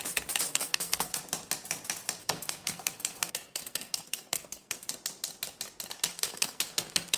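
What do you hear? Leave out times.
A steel blade rapidly chopping a thin hard-candy rope into small pieces on a granite block.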